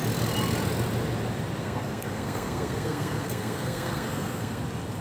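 Steady road traffic noise, a constant low rumble, with two brief faint clicks about two and three and a half seconds in.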